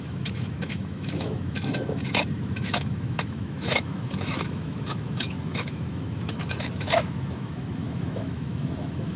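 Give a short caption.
Long-handled shovel digging into dry soil, its blade scraping and clinking in many sharp, irregular strokes.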